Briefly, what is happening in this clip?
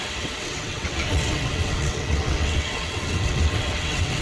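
Coal hopper cars of a long BNSF coal train rolling past: a steady rumble and clatter of steel wheels on the rails.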